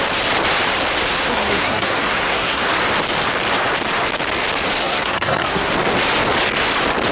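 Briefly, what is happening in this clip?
Loud wind noise rushing and buffeting over a helmet-mounted camera's microphone on a moving motorcycle.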